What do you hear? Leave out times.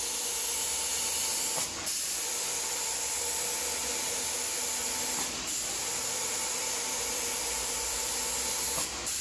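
Compressed-air spray guns of an automatic door-painting machine hissing steadily as they spray, over a faint steady machine hum.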